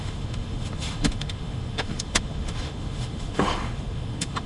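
A few sparse light clicks and taps from a razor blade prying at the tiny inlay dots in a guitar fingerboard and small tools being handled, over a low steady hum.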